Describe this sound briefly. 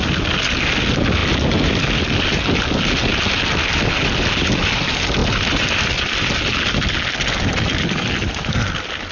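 Mountain bike descending a dirt and gravel trail, heard from an action camera riding along: heavy wind buffeting on the microphone over the crunch of the tyres and the rattle of the bike.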